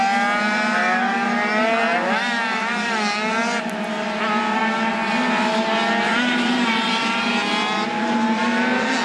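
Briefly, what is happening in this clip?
Several racing 50cc two-stroke scooter engines revving hard, their pitch rising and falling over and over as the riders shut off for corners and accelerate out. A steady drone runs underneath.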